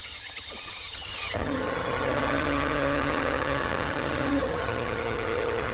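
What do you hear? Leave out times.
Moffett M8 truck-mounted forklift's engine running steadily.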